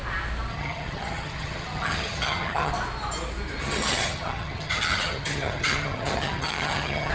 Beitou - In the restaurant
Noisy restaurant, Sony PCM D50, Binaural recordings